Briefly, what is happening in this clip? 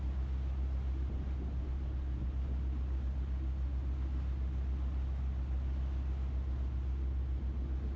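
A fishing boat's engine running steadily under way, a deep, even drone, with the rush of the wake churning behind the stern.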